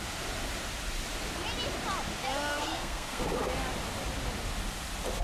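Steady rush of water pouring from an outflow pipe into the lake, with faint voices in the middle and a short thump near the end.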